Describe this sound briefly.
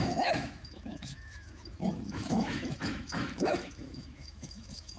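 Yorkshire terrier and a larger dog barking during rough play, in quick bursts of several sharp barks separated by short pauses.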